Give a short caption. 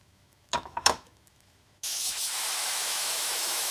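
Sugar and water cooking into caramel in an enamel milk pan.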